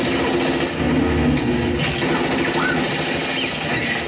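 Action-film soundtrack: a loud, steady, dense mix of mechanical-sounding noise with low pitched tones underneath, and no speech.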